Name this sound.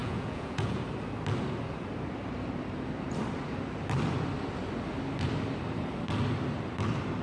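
basketball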